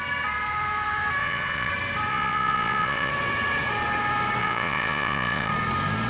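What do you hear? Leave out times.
Several emergency-vehicle sirens of a police convoy sounding at once, their stepped two-tone notes overlapping and out of step with one another, over the engines of the cars driving past.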